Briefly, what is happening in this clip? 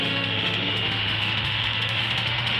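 Demolition derby cars' engines running loudly.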